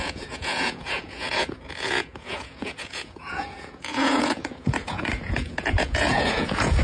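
Steel crowbar prying a motorcycle tyre's bead over the wheel rim: rubber scraping and rubbing against the rim, with scattered short knocks of the bar.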